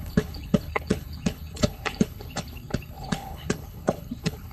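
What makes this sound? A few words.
mussel shells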